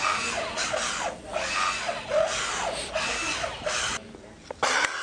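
Rhythmic rasping and scuffing from a person walking in a Tibion Bionic Leg powered knee brace, about two strokes a second, stopping about four seconds in; one more short scrape follows near the end.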